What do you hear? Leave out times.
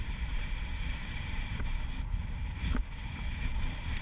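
Wind buffeting a handlebar camera's microphone as a Giant Reign full-suspension mountain bike runs fast down a dirt trail, with tyre rumble and the rattle of the bike over rough ground.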